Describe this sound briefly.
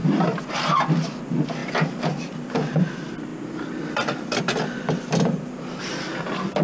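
Irregular knocks, clicks and rubbing, as of hard objects being handled and moved about.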